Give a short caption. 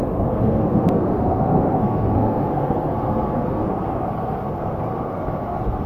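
Heavy rainstorm.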